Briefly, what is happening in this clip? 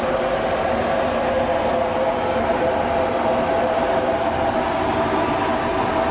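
Cabin noise inside an Airbus A330-300 airliner in flight: a steady, loud rush of jet engines and airflow with a constant engine drone.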